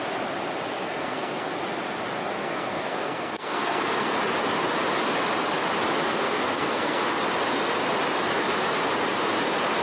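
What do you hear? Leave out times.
Salmon River whitewater rapid: a steady, loud rush of churning water pouring around boulders.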